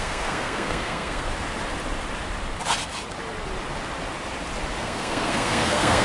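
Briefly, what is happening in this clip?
Ocean surf washing steadily.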